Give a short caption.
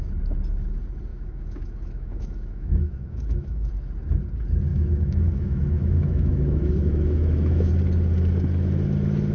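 A 4WD's engine pulling through a muddy track, its pitch rising and falling several times as the driver works the throttle, heard from inside the cab.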